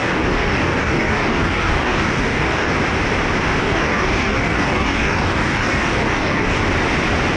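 Swollen, silt-laden mountain river in spate rushing through rocky rapids: a loud, steady roar of whitewater with no let-up.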